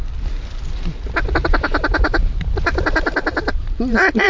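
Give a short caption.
Mallard duck call blown in loud hen quacks and feed chatter.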